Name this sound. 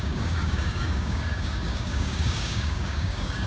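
freight train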